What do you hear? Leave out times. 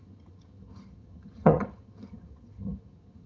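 Chewing a mouthful, with a handful of knocks and scrapes of a giant fork against a plate.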